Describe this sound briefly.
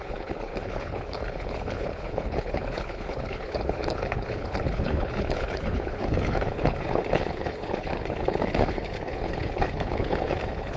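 Riding noise from a moving bicycle: tyres rolling on the road and wind on the microphone, a steady, uneven rumble with a few faint clicks.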